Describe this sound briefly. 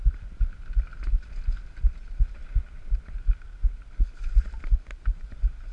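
Mountain bike ridden fast down a dirt trail.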